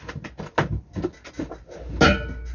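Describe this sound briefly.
Rummaging through makeup products and packaging: irregular clicks, knocks and rustling as items are picked up and put down.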